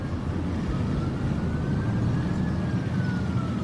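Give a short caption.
Steady low background rumble.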